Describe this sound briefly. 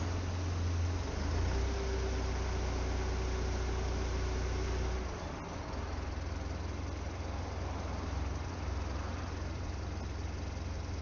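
Motor vehicle engine running with a steady low hum that shifts pitch a few times.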